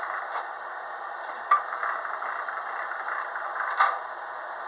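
Hand-cranked stainless-steel pasta roller being turned as a sheet of egg-pasta dough feeds through its rollers: a steady rattle from the crank and gears, with a sharp metallic click about one and a half seconds in and a louder one near four seconds.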